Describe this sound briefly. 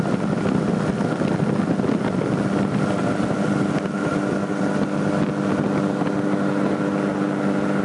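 Microlight aircraft's engine and propeller droning steadily in cruise, heard from the cockpit with air rushing past.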